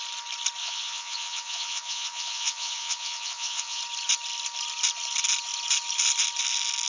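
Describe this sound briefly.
Small 4-cup Betty Crocker drip coffee maker heating and brewing, heard fast-forwarded.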